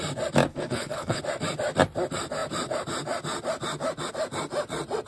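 A handsaw cutting through a round wooden dowel held in a mitre box, in quick, even back-and-forth strokes.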